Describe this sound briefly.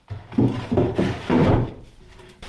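Plywood shelf panels sliding, scraping and knocking as they are fitted into plywood cabinet boxes, in irregular bursts with a short pause.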